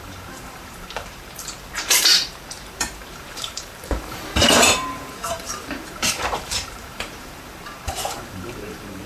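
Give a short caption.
Metal slotted skimmer knocking and scraping against a stainless steel pot while cooked rice is stirred and scooped out.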